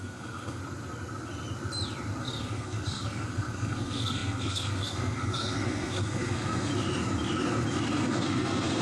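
Diesel engine of a GE CM22-7i diesel-electric locomotive (Cummins KTA-50L) running with a steady low rumble that grows louder as it approaches. Birds chirp over it, a string of short falling calls from about one and a half seconds in.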